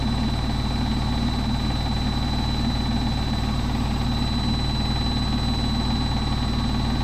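Samsung WF80 front-loading washing machine in the main spin of a spin-only cycle, its drum spinning at a steady speed with an even low hum and a thin, steady high-pitched tone over it.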